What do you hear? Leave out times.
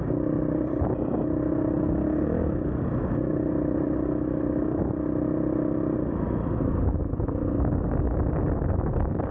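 SWM RS500R enduro motorcycle's single-cylinder four-stroke engine running under way, the note holding fairly steady and rising and falling slightly with the throttle. A few short knocks come through from riding over rough ground.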